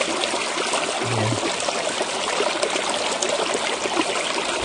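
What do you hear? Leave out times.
Shallow mountain stream trickling over rocks, with small splashes and drips as vegetables are rinsed by hand in the water.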